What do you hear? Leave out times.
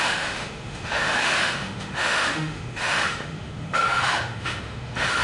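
Plastic wrapping and cardboard packaging rustling and rubbing as the contents of a pressure washer box are handled, in about seven short scrapes.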